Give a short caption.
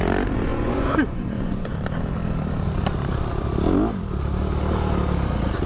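Honda CRF250RX dirt bike's single-cylinder four-stroke engine revving up and down under hard riding, its pitch rising and falling with throttle and gear changes.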